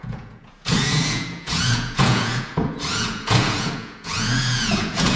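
Cordless drill backing screws out of a wooden kitchen wall cabinet, in about five short runs starting about a second in. Its motor whine rises and falls in pitch as the trigger is squeezed and let off.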